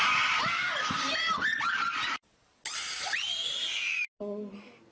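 Young people screaming: high, shrill shrieks for a couple of seconds, then, after a short break, another long shriek that rises and falls in pitch, fading to quiet near the end.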